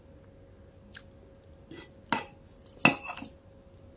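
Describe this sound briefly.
Metal spoon and fork clinking and scraping against a plate while eating rice: a dozen or so sharp, irregular clinks.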